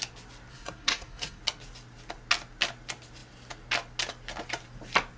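A tarot deck being handled and shuffled by hand: an irregular run of light card clicks and slaps, about four a second, ending as a card is laid down on the cloth.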